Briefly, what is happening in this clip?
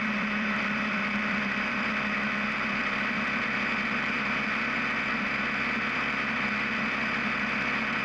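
BMW F650 GS motorcycle riding on the road, its engine running steadily under wind and road noise.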